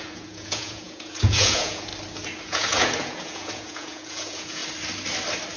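Snack-bar wrapper crinkling and tearing as it is opened by hand, in irregular crackly bursts. A thump on the counter about one and a half seconds in is the loudest sound. A faint steady hum runs underneath.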